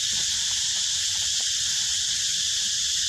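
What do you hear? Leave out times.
Loud, steady chorus of insects, a shrill, unbroken drone that does not change for the whole stretch.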